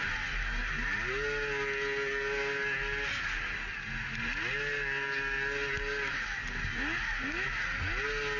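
Polaris XCR 800 three-cylinder two-stroke snowmobile engine under hard throttle on a hill climb. The revs climb and hold, fall off and pick up again a few times, with two quick throttle blips about three-quarters through. A steady rushing hiss runs underneath.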